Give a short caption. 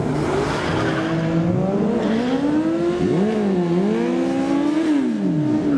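Cars accelerating hard down a drag strip. Their engines rev with pitch climbing and dropping back at each gear change, and more than one engine is heard at a time.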